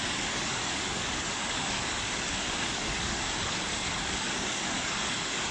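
Waterfall rushing steadily down a rocky cascade, an even hiss of falling water.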